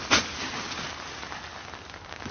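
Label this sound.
tent fabric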